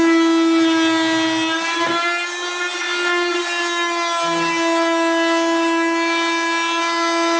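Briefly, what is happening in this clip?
Small angle grinder running at a steady high whine as its disc cuts through the wall of a plastic bucket.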